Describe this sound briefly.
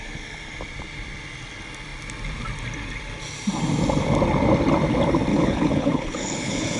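A scuba diver breathing through a regulator, heard underwater.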